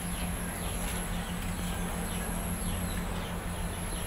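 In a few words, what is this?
rural ambience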